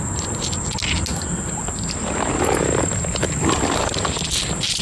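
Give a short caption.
Steady high-pitched chorus of insects.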